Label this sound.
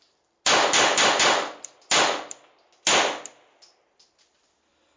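pistol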